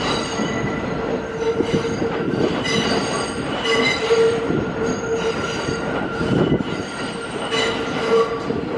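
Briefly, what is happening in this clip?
New York City subway train running on the tracks, its wheels squealing in high-pitched tones that come and go over a steady rumble and whine from the cars.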